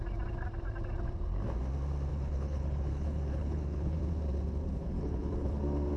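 Light aircraft's piston engine and propeller running. The engine note steps up in power about two seconds in and builds further near the end as the throttle is opened for the takeoff roll.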